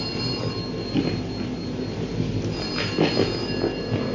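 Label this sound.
telephone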